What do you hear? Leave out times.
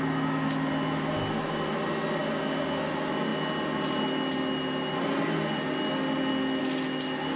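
Oreck upright vacuum cleaner running steadily with a high motor whine that wavers slightly in pitch, while debris on the rug clicks and crackles sharply up through the nozzle again and again.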